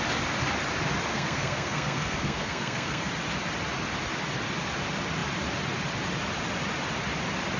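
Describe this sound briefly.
Steady, even rushing hiss of outdoor ambience that holds the same level throughout, with no distinct events.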